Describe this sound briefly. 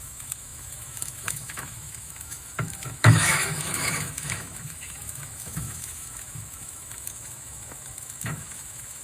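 Metal tongs and a spatula scraping and knocking against a smoker's wire grate as the smoked pig tails are turned: a few short scraping bursts.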